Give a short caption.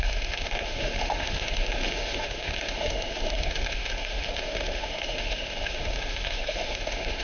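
Underwater ambience picked up by a submerged camera: a steady, muffled wash of moving water with many scattered faint clicks.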